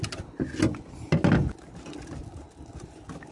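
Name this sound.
spoon and bowl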